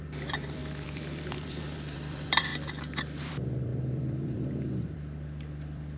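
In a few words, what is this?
axe and pot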